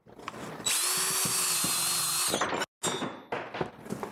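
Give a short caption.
A small hand wire brush scrubbing the iron body of a Sargent No. 400 hand plane.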